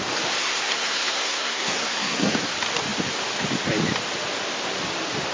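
A pause filled with a steady hiss of background noise, with a few faint, short low sounds between about two and three and a half seconds in.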